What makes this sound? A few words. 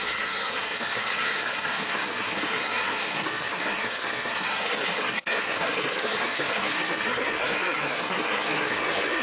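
steam train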